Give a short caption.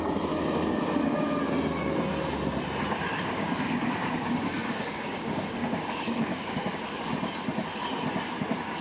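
Passenger train passing close by at speed, a steady rush and clatter of wheels over the rails.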